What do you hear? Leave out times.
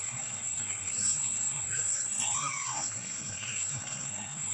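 A 15-day-old orange kitten mewing in short, high cries that rise and fall in pitch.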